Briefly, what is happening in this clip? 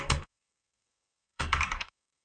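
Typing on a computer keyboard: six short bursts of rapid keystrokes with pauses between them.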